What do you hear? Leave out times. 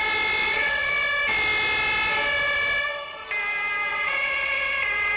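Fire engine's two-tone siren blaring at close range.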